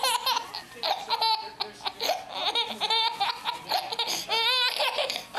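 Baby laughing hard, a rapid string of high-pitched laughing bursts with wavering squeals in between, set off by a sock being waved at him.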